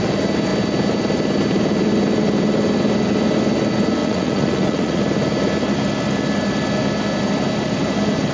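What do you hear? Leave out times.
Airbus H125 (AS350 B3e) helicopter in cruising flight, heard from inside the cabin: a steady, loud drone of rotor, single turboshaft engine and gearbox with several thin high whining tones over it.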